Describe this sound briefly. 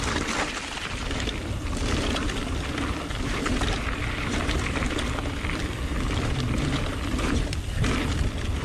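Full-suspension electric mountain bike riding fast down a dirt and gravel singletrack: steady noise of the knobbly tyres rolling over loose ground, mixed with wind on the microphone.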